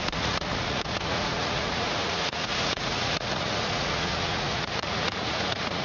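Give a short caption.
Dense, steady hall noise from a group of barefoot children moving on foam mats, with many short knocks from feet striking the mats scattered through it.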